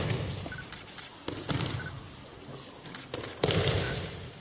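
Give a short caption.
Aikido breakfalls.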